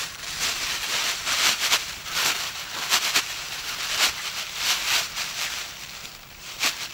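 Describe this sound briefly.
Irregular crinkling and crackling of a Blizzard survival sleeping bag's plastic material as it is handled and spread out on a straw bed.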